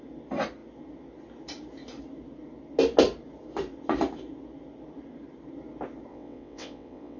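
Metal lid being fetched and set onto a stainless steel stockpot: a few short clanks and knocks, the loudest about three seconds in, over a steady low hum.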